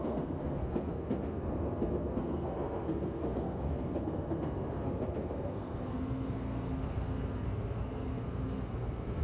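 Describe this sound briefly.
A train running along the tracks with a broad rumbling rail noise.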